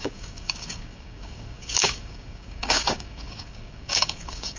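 Small pointed scissors snipping through cardstock: several short, sharp snips, the loudest about two seconds in.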